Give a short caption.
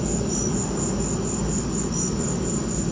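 Night chorus of crickets: a continuous fast high trill.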